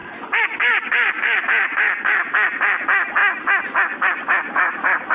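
Mallard duck quacking: a fast, even run of more than a dozen quacks, about three a second, starting about half a second in.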